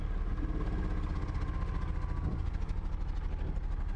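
Boat engine running steadily under way, a constant low rumble with fast, even pulses.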